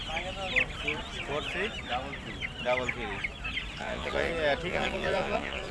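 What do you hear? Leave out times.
Chickens clucking and many caged birds calling at once, a dense overlapping din of short calls with no pause.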